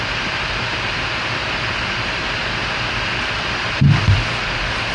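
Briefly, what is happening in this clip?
Steady room hiss with a faint electrical hum.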